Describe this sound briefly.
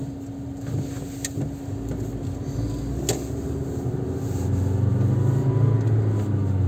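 Car engine and tyre noise heard from inside the cabin while driving: a steady low rumble with a constant hum. The engine note falls as the car slows.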